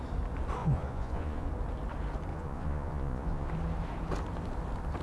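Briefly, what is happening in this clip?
A few footsteps and knocks on rubble over a steady low rumble of handheld-camera handling noise.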